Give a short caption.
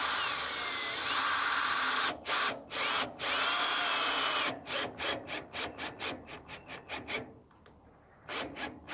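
Cordless drill driving screws through a metal coop door's mounting brackets into a wooden frame.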